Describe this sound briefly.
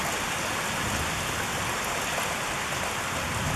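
Steady rain falling, with low rumbles of thunder.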